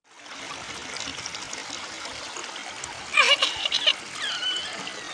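Small waterfall spilling over rocks: a steady rush of water that cuts in suddenly a moment in. A little past halfway a brief, louder high-pitched call rises over it.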